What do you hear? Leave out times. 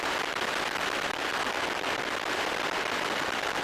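Steady rushing noise of a Hanuman ultralight aircraft in flight, its engine, propeller and the airflow mixed together as picked up by a camera mounted on the aircraft.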